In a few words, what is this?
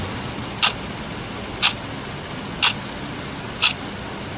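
clock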